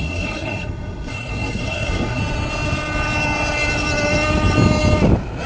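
Gas-powered RC boat's small gasoline engine running at high revs as the boat planes across the water, a steady buzzing note that grows louder, then drops off suddenly about five seconds in.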